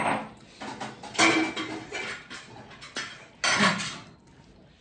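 Dishes and cutlery clinking in several short, separate bursts during a meal.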